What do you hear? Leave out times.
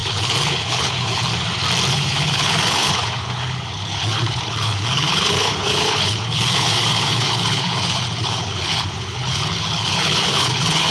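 Several demolition-derby cars with eight-cylinder engines running and revving hard together, with repeated crunching crashes as they ram each other.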